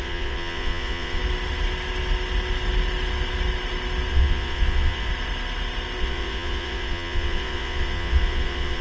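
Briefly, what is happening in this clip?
Heavy-duty rotator wrecker's engine and hydraulics running, a steady multi-toned whine over a fluctuating low rumble.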